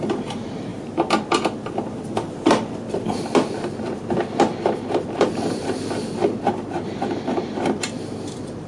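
Screwdriver turning out a small screw from a monitor's sheet-metal power-supply cover: irregular light clicks and scraping, with one sharper click a little under two and a half seconds in.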